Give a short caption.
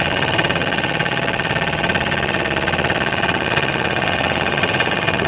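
Fishing boat's engine running steadily, a constant drone that holds its speed throughout.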